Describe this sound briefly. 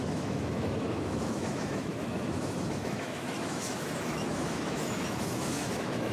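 Double-stack intermodal container cars of a freight train rolling past at close range: a loud, steady rumble of steel wheels on rail with a repeating clickety-clack as the wheelsets pass.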